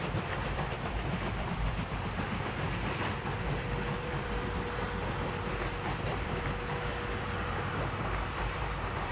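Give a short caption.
C56 steam locomotive hauling 12-series passenger coaches: a heavy, even rumble as the train crosses a steel girder bridge.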